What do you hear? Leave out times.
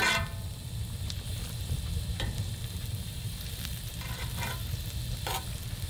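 A pat of butter melting and sizzling in a hot cast iron skillet as a fork pushes it around the pan, the fork scraping the iron a few times.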